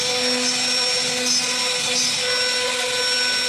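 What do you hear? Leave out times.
CNC wood router spindle running with a steady high-pitched whine as its bit carves a relief into a wooden panel, over an even hiss of cutting.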